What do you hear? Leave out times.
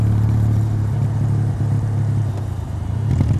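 Kawasaki W800 air-cooled parallel-twin motorcycle engine on its stock exhaust, running under way. The note drops and picks up again several times as the throttle is eased off and reopened.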